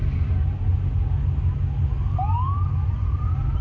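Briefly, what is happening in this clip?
Police sirens wailing in the distance.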